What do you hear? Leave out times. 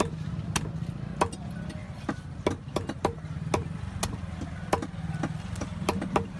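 Large fish-cutting knife chopping through small trevally onto a wooden block.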